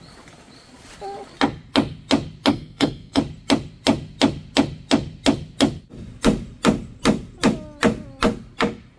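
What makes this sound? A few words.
hammer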